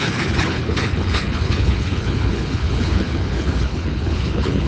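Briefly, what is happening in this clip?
Freight train tank cars rolling past at close range: a steady low rumble of steel wheels on the rails, broken by repeated sharp clicks.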